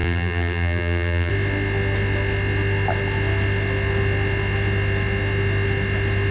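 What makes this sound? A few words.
hum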